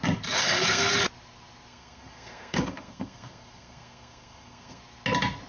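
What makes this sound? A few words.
power drill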